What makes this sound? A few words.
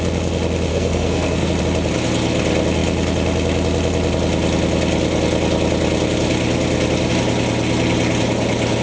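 car exhaust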